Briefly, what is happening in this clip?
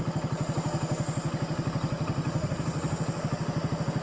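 Motorcycle engine running steadily at cruising speed, heard from on the bike, with a thin, steady high tone above it.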